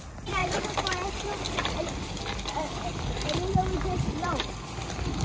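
A young child's high voice talking or calling out in short, unclear snatches over a low, steady rumble.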